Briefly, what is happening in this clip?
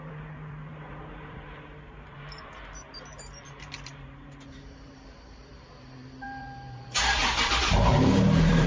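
Toyota 4Runner's 4.0-litre V6 starting.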